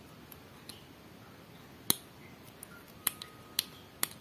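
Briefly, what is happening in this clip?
Plastic LEGO bricks clicking as they are pressed together and handled: about eight sharp, separate clicks.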